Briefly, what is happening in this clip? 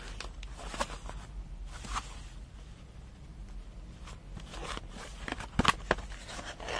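Multimeter's packaging being opened and handled.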